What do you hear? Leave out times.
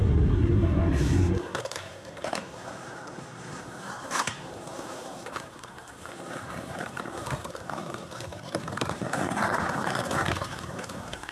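Car ferry's engines running: a steady low rumble with a constant drone.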